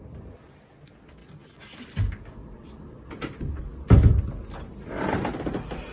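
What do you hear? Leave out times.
Handling noises from a box fan as its carry handle is gripped and the fan is moved.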